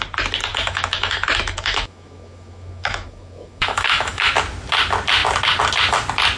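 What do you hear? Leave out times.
Fast typing on a mechanical keyboard.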